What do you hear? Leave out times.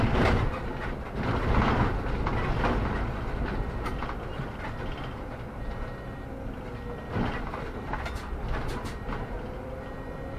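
Solaris Urbino 18 articulated city bus under way.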